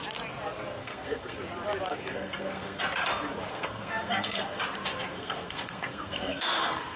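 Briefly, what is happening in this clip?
Scattered metallic clicks and clinks as the bonnet of a 1960 Jaguar XK150 is unlatched and lifted.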